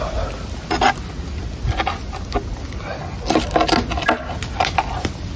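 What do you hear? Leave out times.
Food-preparation handling noises: scattered sharp taps and clicks.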